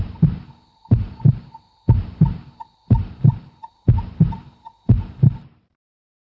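A slow heartbeat, six low double thumps about once a second, which stops abruptly near the end, over a faint steady high tone.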